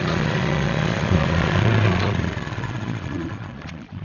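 A small engine running steadily with a low hum, which fades away over the last two seconds.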